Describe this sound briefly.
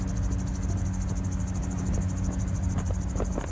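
Gyrocopter in flight, its engine and propeller giving a steady droning hum.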